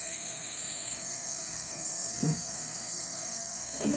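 Dental suction running with a steady hiss and hum, and two short louder sounds, about two and a half and four seconds in.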